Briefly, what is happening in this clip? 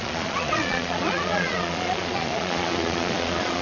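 Steady rush of fountain water jets splashing, with people's voices talking over it.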